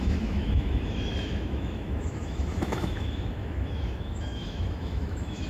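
Pond-side ambience: a steady low rumble, with faint, scattered high bird chirps and a brief rustle or click about two and a half seconds in.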